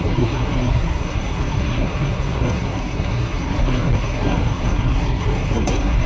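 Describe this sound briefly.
Steady low rumble of a car's tyres and engine heard inside the cabin while driving.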